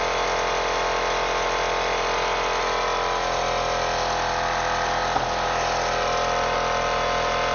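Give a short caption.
Small airbrush compressor running steadily, with the airbrush spraying paint.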